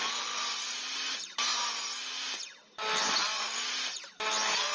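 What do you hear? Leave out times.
Einhell TE-CC 250 UF jobsite table saw cutting softwood boards: several separate cuts, each a loud, hissing blade-through-wood sound that starts and stops abruptly, its motor tone dipping as the wood loads the blade. One run ends with a falling whine as the blade slows.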